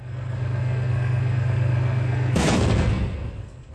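Russian T-90M tank's diesel engine running steadily, then its 125 mm main gun fires once about two and a half seconds in: a loud blast that dies away over about a second while the engine keeps running.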